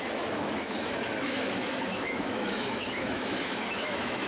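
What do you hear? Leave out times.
Double-stack container train's freight cars rolling past at speed, steel wheels running on the rails with a steady, dense clatter.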